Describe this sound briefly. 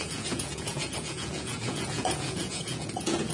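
Metal spoon stirring thick, cooking rice-flour dough in an aluminium pot, scraping and clinking against the pot with a few sharp clinks.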